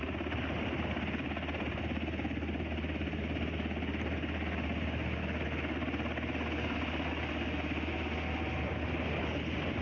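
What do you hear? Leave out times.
MH-60T Jayhawk helicopter's rotors and twin turboshaft engines running: a loud, steady mechanical noise with a strong low hum.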